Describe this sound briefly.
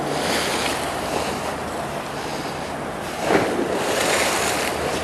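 Sea waves washing against the shore, with wind on the microphone.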